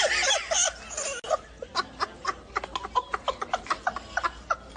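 A toddler laughing: a rapid string of short, even laughs after a longer vocal outburst in the first second.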